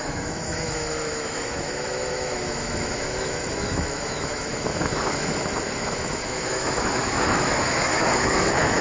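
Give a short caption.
Yuneec Q500 quadcopter fitted with float pontoons: its four motors and propellers start abruptly and run at flying speed, the pitch of the propeller hum drifting up and down without settling as the motors change speed in flight.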